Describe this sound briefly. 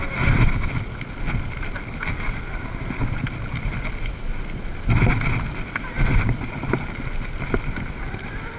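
Mountain bike rolling fast over a dirt trail: faint tyre and trail noise with scattered knocks and rattles over bumps.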